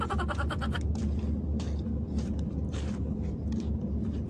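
A short burst of laughter fades out within the first second. Faint scattered scuffs and clicks follow over a steady low outdoor rumble.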